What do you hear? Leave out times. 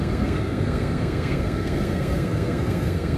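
A road vehicle driving: a steady hum of engine and road noise with a low rumble.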